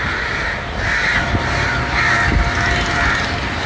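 Crows cawing, several separate calls about a second apart, over a low background rumble, with a short thump midway.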